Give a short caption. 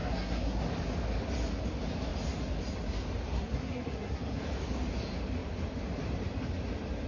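Freight train of enclosed autorack cars rolling past: a steady rumble of steel wheels on rail, with short high-pitched wheel squeaks here and there.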